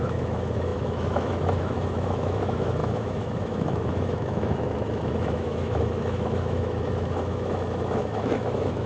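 Motorcycle engine running steadily at low speed, a constant low hum with road and wind noise from riding slowly along a rough city street.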